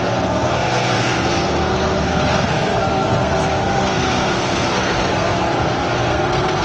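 Bus engine and road noise heard from inside the cabin of the moving bus: a steady drone with a constant hum.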